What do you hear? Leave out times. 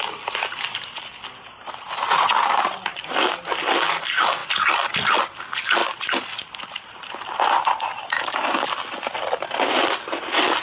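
Ice chunks dusted in matcha powder being bitten and crunched between the teeth.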